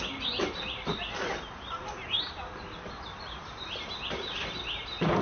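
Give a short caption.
Small birds chirping in quick runs of short, falling notes.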